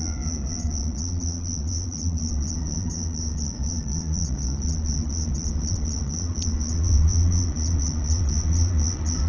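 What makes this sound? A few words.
insect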